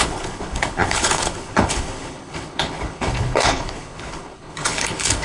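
Hands handling and opening a cardboard trading-card box and drawing out a foil-wrapped card pack: irregular cardboard scrapes, taps and crinkles, the sharpest about three seconds in.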